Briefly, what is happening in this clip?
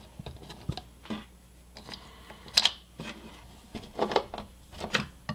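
Plastic housing of a Braun coffee grinder being handled and screwed back together: irregular clicks, knocks and light scraping as the base is turned and a screwdriver drives in its screws.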